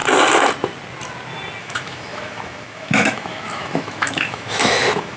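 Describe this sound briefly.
Close-miked eating sounds of a person chewing a mouthful of rice and fish curry eaten by hand: many short wet clicks and mouth smacks, with a few longer, louder bursts.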